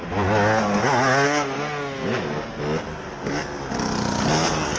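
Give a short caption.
Two-stroke 125 cc motorcycle engines revving hard and falling back over and over, the pitch sweeping up with each blip of the throttle and dropping as it closes.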